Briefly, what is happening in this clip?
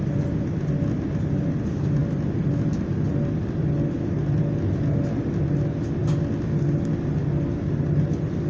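Inside a Class 175 diesel multiple unit running at speed: the steady drone of its underfloor diesel engine over the rumble of wheels on rails, with a few faint clicks.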